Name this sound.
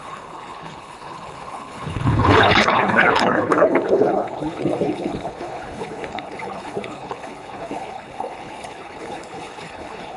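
scuba regulator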